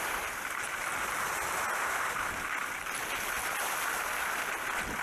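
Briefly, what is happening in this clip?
Skis carving down a wet, slushy piste.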